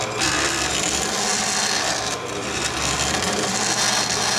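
Bandsaw blade cutting through an aluminum bracket over the steady hum of the saw's motor. A loud, high hiss of the cut starts about half a second in and eases briefly near the middle.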